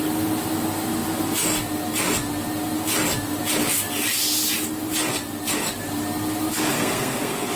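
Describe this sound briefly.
Philips Computer Control cylinder vacuum cleaner running, its 1150-watt twin-fan motor humming steadily, with repeated short clicks and bursts of hissing as hands press on the lid. The hiss comes from an air leak past a poorly sealing dust bag, which keeps the suction weaker than it should be.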